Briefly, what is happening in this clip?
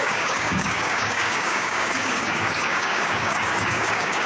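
Audience applauding steadily after a talk ends, dense hand-clapping.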